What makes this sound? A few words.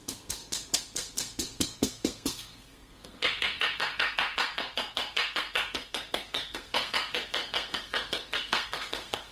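massage hands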